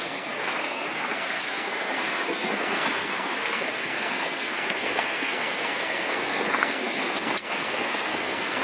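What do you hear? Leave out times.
Brown floodwater rushing fast and steadily over a road, churning into whitewater.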